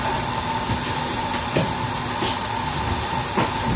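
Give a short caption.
Thick spiced masala paste sizzling gently in oil in a stainless steel saucepan.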